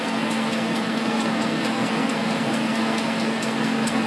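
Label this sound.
air fryer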